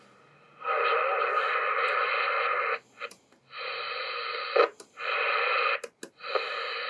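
Sears Roadtalker 40 SSB CB radio receiving on lower sideband, its speaker giving out thin, band-limited static hiss. The hiss cuts out and comes back three times with short clicks as the front-panel controls are worked.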